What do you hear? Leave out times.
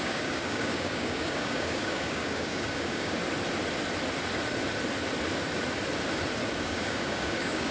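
Muddy floodwater pouring out of a culvert and cascading into a swollen creek.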